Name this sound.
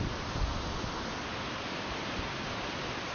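waterfall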